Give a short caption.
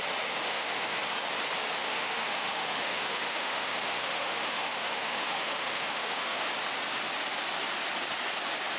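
Waterfall: a steady, even rush of falling water, mostly hiss with little low rumble.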